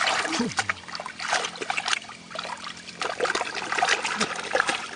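Hands splashing and sloshing in shallow muddy water, churning the mud in irregular strokes while groping by hand for catfish.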